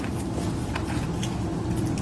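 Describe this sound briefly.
Otter chewing dry food pellets: an irregular run of crisp crunches over a steady low hum.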